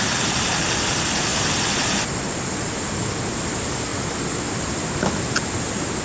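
Stir-fry of cabbage, mushrooms and meat sizzling in a frying pan over a portable cassette gas stove's hissing burner, over a steady high hiss. The sizzle drops about two seconds in, and two light clicks come about five seconds in.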